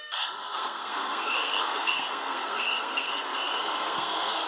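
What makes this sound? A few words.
electric drill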